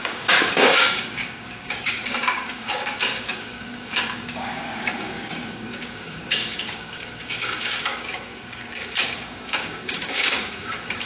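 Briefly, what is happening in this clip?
Scattered metallic clicks and light knocks of a halon fire-extinguisher bottle and its metal clamp straps being handled and seated in a mounting bracket.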